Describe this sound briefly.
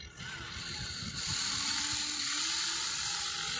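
A Huina 1593 RC excavator tips a bucket of loose soil and clods into the bed of an RC articulated dump truck: a hissing, rattling rush of earth.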